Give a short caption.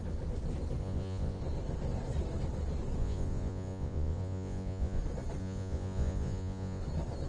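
Moving passenger train heard from inside the carriage: a steady low rumble of wheels on rails, with a few faint clicks.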